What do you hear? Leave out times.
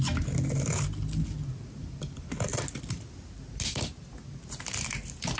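Dry soap being cut and crushed: a string of irregular crisp cracks and crunches.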